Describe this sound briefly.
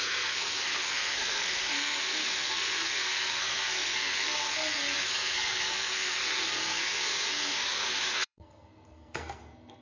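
Steady rushing noise, cut into several separate stretches.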